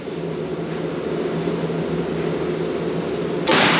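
A steady low rushing hum, then a single semi-automatic pistol shot near the end, a sharp crack that rings off the walls of the indoor range.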